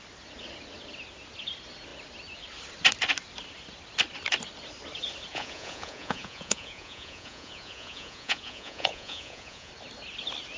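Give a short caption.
Scattered sharp clicks and knocks of a rifle and gear being handled, a dozen or so spread irregularly.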